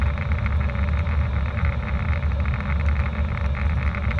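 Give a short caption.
Cabin noise of an Airbus A320 taking off: a loud rumble with rapid rattling from the wheels on the runway.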